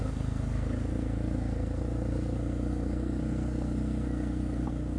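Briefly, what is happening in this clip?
Arctic Cat four-wheeler engine running steadily as the ATV rides along a trail.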